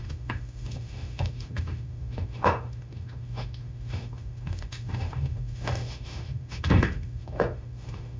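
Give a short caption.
A German shorthaired pointer chewing an air-dried, hair-on whole pig foot: irregular crunches and cracks of the dried skin and bone.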